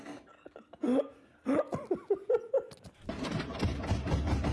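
Short bursts of laughter and chuckling, then about three seconds in a louder, steady, rapidly pulsing rumbling noise starts abruptly and keeps going.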